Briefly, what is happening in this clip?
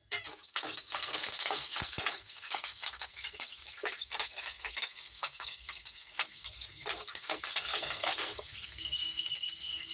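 Tempering frying in hot oil in a kadai: mustard seeds, cumin, dried red chillies, green chillies and curry leaves. A few light clinks.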